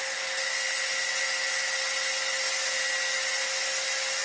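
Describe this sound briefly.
Small angle grinder with a cut-off disc running and cutting into a stainless steel water pipe with a steady high whine.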